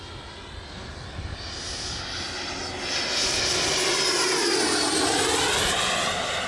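BAE Hawk model jet with a Dyn-E-Max ducted fan making a close pass. Its high fan whine grows louder to a peak about four and a half seconds in, drops in pitch as it goes by, then fades.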